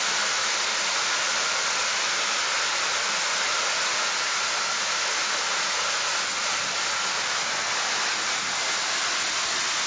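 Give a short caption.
Home-built turbojet made from a Garrett automotive turbocharger running.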